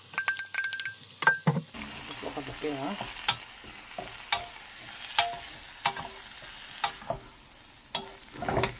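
Blanched butterbur greens going into hot scallion oil in a pan and sizzling as they are stir-fried. A wooden spatula knocks and scrapes against the pan repeatedly.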